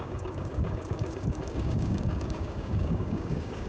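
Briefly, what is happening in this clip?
Distant heavy earthmoving machinery at work: diesel engines running with a low rumble and irregular low knocks and thumps.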